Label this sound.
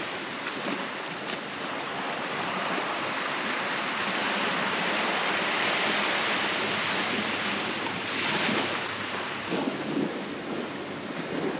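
waves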